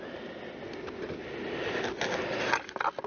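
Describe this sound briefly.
Continuous rustling and scraping: a plastic bag and a polystyrene foam insulating panel being handled on a wooden hive lid, with many short scratchy strokes.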